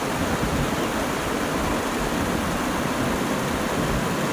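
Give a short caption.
Small waterfall cascading over rock.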